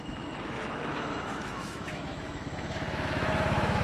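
Motor vehicle engine running and getting louder toward the end as it approaches along the road.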